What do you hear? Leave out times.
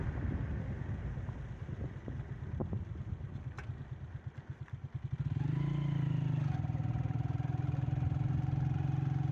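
A motor vehicle's engine running.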